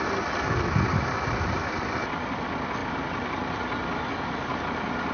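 Steady outdoor background noise, a constant rumble and hiss, with a few low bumps about a second in.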